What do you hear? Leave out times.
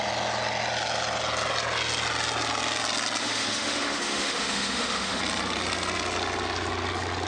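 Single-engine radial propeller airplane climbing out and passing low overhead.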